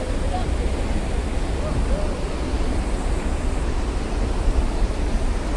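Steady rushing noise of a waterfall and the river below it, with faint voices in the first couple of seconds.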